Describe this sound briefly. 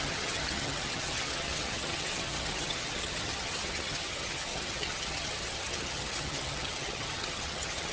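Steady rain falling.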